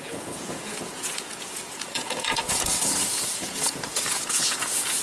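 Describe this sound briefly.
Sheets of paper handled and shuffled on a lectern: faint rustling and small taps.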